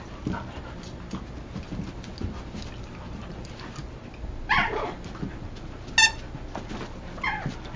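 Dogs play-wrestling, giving a few short, high-pitched whines and one sharp yip about six seconds in, with faint scuffling between them.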